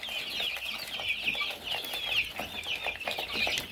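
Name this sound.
chick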